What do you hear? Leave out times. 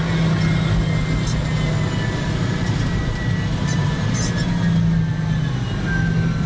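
Heavy diesel mining machine engine running steadily.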